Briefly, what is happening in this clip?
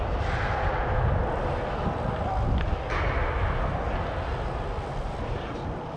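Dirt jump bike tyres rolling over concrete ramps, a steady rumbling hiss mixed with air noise on the rider's camera microphone.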